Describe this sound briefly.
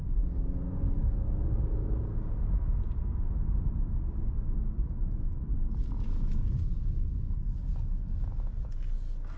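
Alfa Romeo Giulia Veloce's 2.0-litre turbocharged four-cylinder heard from inside the cabin on the move, over a steady low road rumble.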